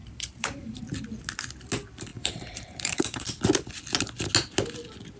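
Plastic and tissue paper being handled and crinkled by hand, with irregular sharp clicks and crackles that grow busier and louder about halfway through.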